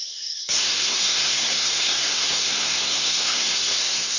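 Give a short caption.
Pressure cooker venting steam.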